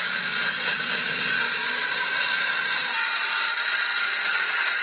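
Cordless circular saw running steadily through a wooden door panel, trimming about half an inch off its bottom edge: a continuous high motor whine over the noise of the blade cutting wood. The lower part of the sound drops away about two and a half seconds in while the cut carries on.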